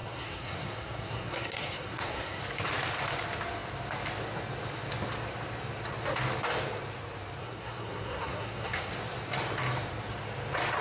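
Hitachi EX200 excavator's diesel engine running steadily at a distance, with irregular sharp cracks and knocks as it works into standing forest trees; the loudest come a little past the middle and near the end.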